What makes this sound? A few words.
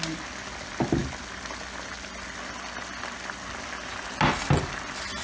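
frying pan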